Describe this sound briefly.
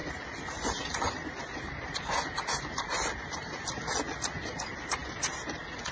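Close-up eating sounds: chopsticks clicking and scraping against a porcelain rice bowl as food is shovelled into the mouth, with chewing. Many short, sharp, irregular clicks.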